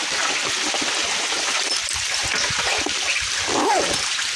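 Water trickling and running over rock, with scattered clicks and rustles and a brief wavering call, rising then falling, near the end.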